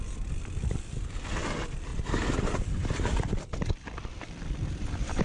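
Mountain bike rolling down a wet, muddy dirt trail: the frame, chain and suspension rattle and knock over the bumps, over a constant low rumble.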